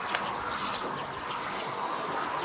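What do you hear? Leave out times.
Small birds chirping, many short chirps over a steady background hum.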